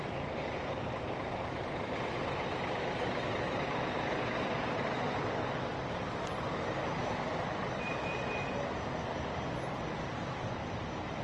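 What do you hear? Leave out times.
Steady road traffic noise, with engines and tyres passing on a city street.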